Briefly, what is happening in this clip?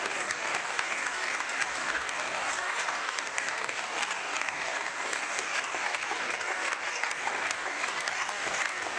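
A congregation applauding, many hands clapping in a dense, steady patter.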